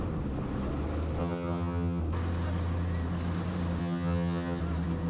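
Jet ski engine running steadily at speed, a low drone, with the rush of water spray and wind against the hull.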